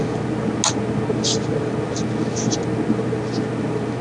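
One sharp computer mouse click about a second in, then a few faint soft clicks over quiet room tone.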